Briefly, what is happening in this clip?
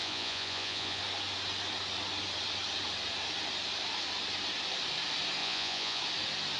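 Sino Star touchless car wash rinsing a car: high-pressure water jets from the moving overhead arm hiss steadily against the bodywork over a low pump-motor hum.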